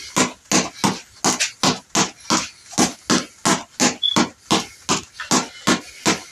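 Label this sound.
reflex ball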